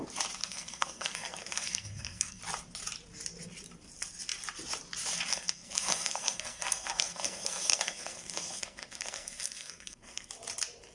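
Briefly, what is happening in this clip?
Newspaper rustling and crinkling as it is wrapped and pressed around a bent aluminium-foil horn form, with a few sharper, louder crackles.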